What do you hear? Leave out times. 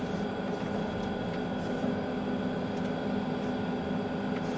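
Volvo EC380D excavator's six-cylinder diesel engine and hydraulics running steadily under working load, heard from inside the cab, a drone with several steady tones. Scattered rattles and knocks occur throughout.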